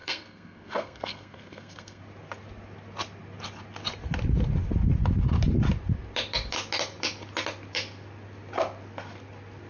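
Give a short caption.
Hands handling a plastic crab-shaped push-button fidget toy: groups of quick sharp plastic clicks and taps, with low rumbling knocks as the toy is picked up, held and turned over, over a faint steady hum.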